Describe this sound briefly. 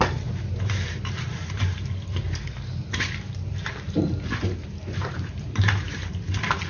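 A hand mixing raw chicken pieces with curd and spices in a stainless steel bowl: irregular wet squelches and slaps.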